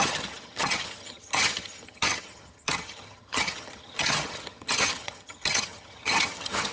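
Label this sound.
hoe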